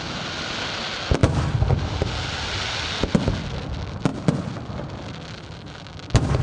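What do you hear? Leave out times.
Fireworks display: aerial shells bursting in rapid succession, a dense run of booms and sharp bangs.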